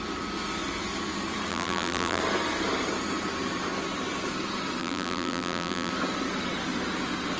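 Roborock robot vacuum running as it drives across a hard floor: a steady whir from its suction fan and motors, getting a little louder about one and a half seconds in.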